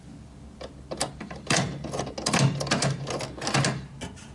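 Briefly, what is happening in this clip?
Steel entrance door's lock and latch hardware clicking as the door is released and opened.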